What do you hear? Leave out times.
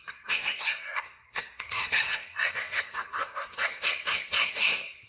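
Rose-ringed parakeet (Indian ringneck) chattering in a run of squeaky, gliding whistles and clicks.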